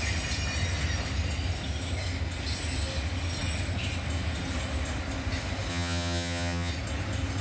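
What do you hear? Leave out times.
CSX freight train of autorack cars rolling past a road crossing: a steady low rumble of steel wheels on rail, with occasional sharp clicks.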